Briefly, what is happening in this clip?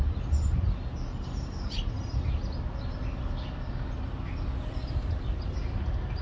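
Small birds chirping now and then over a steady low rumble.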